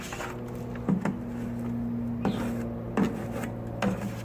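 Fast-setting cement being mixed in a plastic bucket with a trowel: scraping and stirring, with a few sharp knocks of the trowel against the bucket, the loudest about three seconds in. A steady low hum runs underneath.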